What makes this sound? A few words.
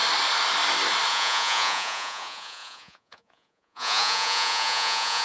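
jigsaw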